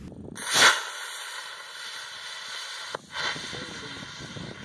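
Model rocket motor lifting off: a short, loud whoosh about a second in, then a steady hiss, with a second rush shortly after a brief break near 3 seconds.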